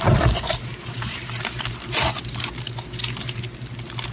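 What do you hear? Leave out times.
White floam slime packed with foam beads being squeezed, poked and stretched by hand: a crunchy crackling of beads rubbing and popping.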